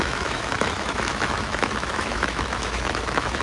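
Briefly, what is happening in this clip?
Heavy rain falling steadily, a dense, even patter of drops.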